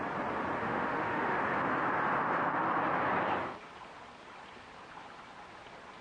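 Steady rush of flowing water from a steaming hot-spring stream, growing louder, then cutting off abruptly about three and a half seconds in, leaving a faint quiet background.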